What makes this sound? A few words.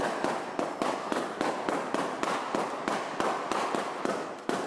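balloon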